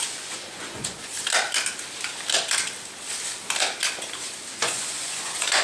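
Handling of a large cloth flag and papers as it is being stitched together: short, sharp rustles and clicks about once a second.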